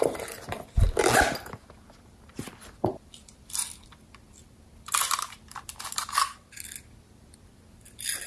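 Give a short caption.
Small plastic containers and a zipped plastic pouch being handled.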